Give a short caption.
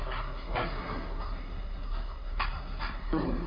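Amur leopard kitten chewing and tearing at a small hoofed carcass.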